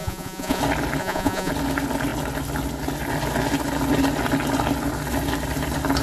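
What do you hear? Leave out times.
Water at the boil bubbling steadily in a stainless steel saucepan around a block of instant noodles.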